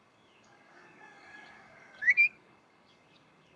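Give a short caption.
Caged songbird singing.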